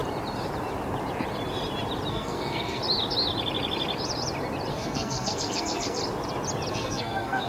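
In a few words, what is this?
goose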